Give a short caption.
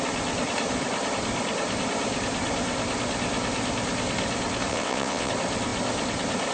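Combine harvester with a Perkins six-cylinder diesel engine running steadily, unloading grain through its auger into a truck; a continuous, unchanging engine drone.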